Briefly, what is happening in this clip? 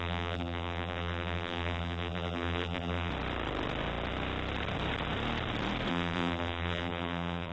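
Kawasaki Brute Force 750 ATV's V-twin engine with Muzzy exhaust running under load over a rough forest trail, loud and mixed with wind and bumping noise.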